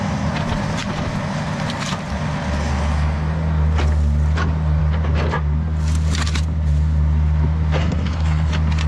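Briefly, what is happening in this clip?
Yanmar VIO50 mini excavator's diesel engine running steadily under working load, with sharp cracks and snaps of branches breaking as the machine pushes through brush and a small tree.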